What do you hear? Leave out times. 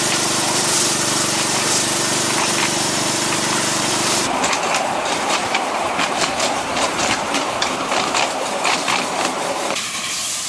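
Miniature live-steam locomotive on 7¼-inch gauge track running along, with a steady clatter of wheels over the rails.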